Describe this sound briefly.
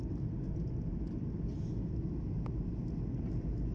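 Steady jet airliner cabin noise heard from a window seat beside the wing of a flydubai Boeing 737 in flight: an even, low rumble of the engines and rushing air that holds the same level throughout.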